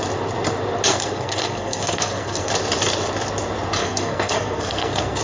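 Plastic cleaning brushes and their plastic wrappers being handled and rummaged through: a run of irregular clicks, clatters and crinkles, with a louder clatter near the end.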